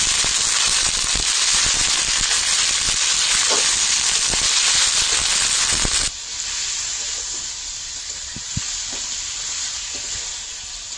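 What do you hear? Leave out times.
Raw chicken pieces dropped into hot oil in a kadai, sizzling loudly as they begin to fry, with a metal spatula scraping and clicking against the pan.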